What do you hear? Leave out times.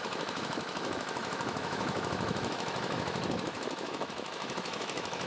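Rice transplanter's small engine running steadily with a rapid clatter as it works through a flooded paddy.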